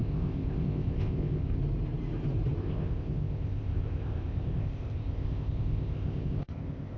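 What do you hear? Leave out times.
Truck trial truck's engine running and revving as it drives over a rough dirt course, heard from inside the cab, with a few knocks as it jolts over the bumps.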